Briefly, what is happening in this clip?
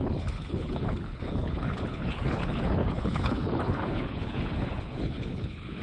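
Wind buffeting the camera microphone of a mountain bike descending at speed, with the tyres rolling over dry dirt and the bike rattling over bumps.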